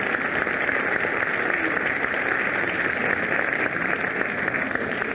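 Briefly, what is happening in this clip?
Audience applauding steadily in a theatre, a dense crackling clatter of many hands.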